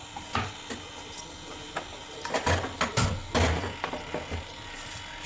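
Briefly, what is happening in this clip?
Metal pressure cooker handled on a gas stove: a few light knocks.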